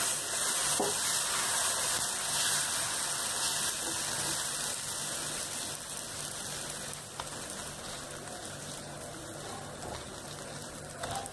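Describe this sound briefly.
Dosa batter sizzling on a hot griddle (tawa) as it is spread.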